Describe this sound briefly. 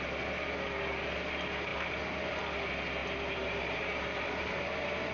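Truck engine running steadily, heard from inside the cab along with road noise.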